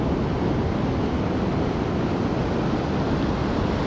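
Ocean surf washing steadily in the shallows, with wind buffeting the microphone.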